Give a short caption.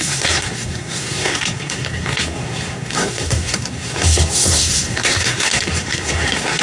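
A sheet of printer paper handled and folded by hand: irregular rustles and short scrapes as it is moved and flipped, and fingers run along the folds to crease them.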